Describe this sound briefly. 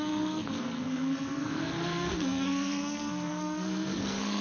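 GT3 race cars accelerating along the circuit, engines climbing in pitch and dropping sharply at each upshift, one shift after another, with more than one car heard at once.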